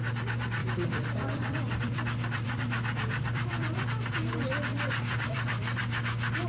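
Disposable aluminium baking pan of jello shaken rapidly back and forth on a wooden desk, scraping and rubbing against the wood in a fast, even rhythm of several strokes a second: a hand-made earthquake shake test.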